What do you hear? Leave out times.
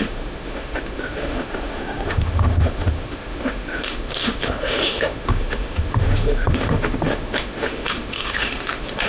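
A person eating mutton curry and puri by hand close to the microphone: biting and chewing, with many irregular crunchy clicks.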